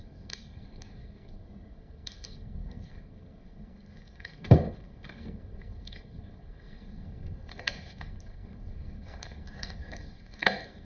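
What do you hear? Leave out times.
Latex medical gloves being pulled on over gloved hands and stretched at the cuffs and fingers: irregular short rubbery snaps and rubbing sounds, with a few brief squeaks.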